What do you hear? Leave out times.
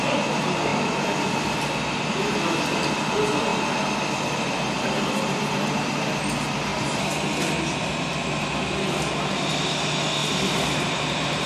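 Steady hall background: a constant low hum under a busy murmur of distant voices, with no distinct events standing out.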